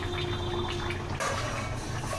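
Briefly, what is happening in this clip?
Steel plate lid lifted off a kadai of curry simmering on the stove.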